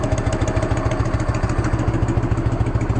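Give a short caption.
Harley-Davidson Evolution 1340 air-cooled V-twin idling steadily with a pulsing beat. A light valve-train tick remains from the rear cylinder's freshly readjusted exhaust pushrod, which the owner puts down to cold oil not yet reaching the hydraulic lifter.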